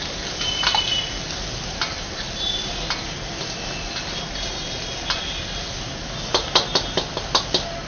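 Chopped vegetables sizzling in hot oil in a large wok, stirred and scraped with a long steel ladle: the aromatic base being fried for a gravy. Sharp clanks of the ladle against the wok come thick and fast near the end.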